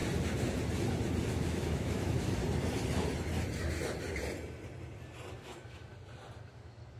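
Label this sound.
train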